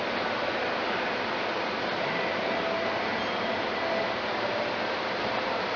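Steady ambient noise of a large engine-repair workshop hall, an even hiss and rumble from ventilation and machinery with a few faint high whines.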